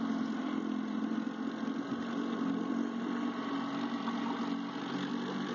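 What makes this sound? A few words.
outboard motor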